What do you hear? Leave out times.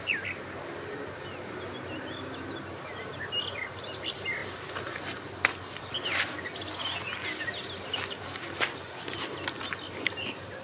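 Small birds chirping in short, irregular calls over a steady outdoor background hum, with an occasional sharp click.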